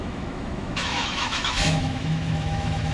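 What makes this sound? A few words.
car engine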